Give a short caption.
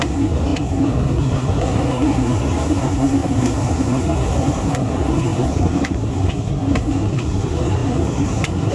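A steady mechanical drone, like a running engine.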